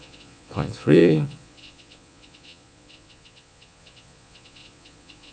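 Geiger counter built around a Soviet-era STS Geiger-Müller tube, clicking irregularly, several clicks a second, as it detects radiation from a vintage watch case back at roughly 1.3 microsieverts per hour, well above ambient.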